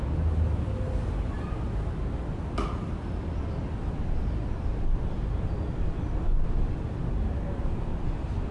ratingen, kirche peter + paul, dicke märch - ratingen, kirche peter + paul, turmatmo
atmo aufgenommen im kirchturm, mittags
soundmap nrw:
social ambiences/ listen to the people - in & outdoor nearfield recordings